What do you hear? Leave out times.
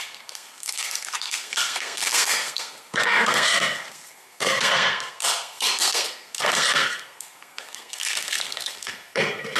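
Clear packing tape being pulled and torn off the roll in a run of short, noisy rips.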